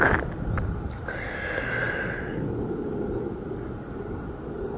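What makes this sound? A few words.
breathing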